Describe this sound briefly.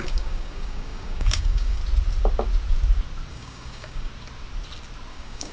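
Water dripping and splashing as sardines are cleaned and scored with a knife over a pot of water, with scattered small clicks and drips.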